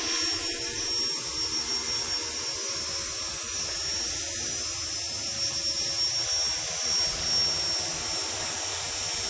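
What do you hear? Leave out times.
Electric RC helicopter (E-sky Honey Bee King 2) spinning up and hovering.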